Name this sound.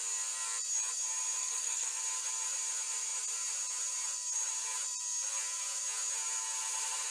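buffing wheel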